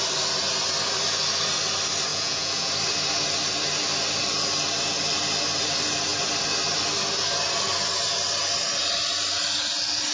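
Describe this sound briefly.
Plasma torch of a CNC pipe profile cutting machine cutting through a steel pipe, a loud steady hiss that runs on without a break, with a faint steady hum beneath it.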